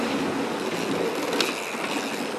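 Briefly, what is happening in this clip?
Mountain bike rolling down a dirt trail: a steady hiss of tyres and air.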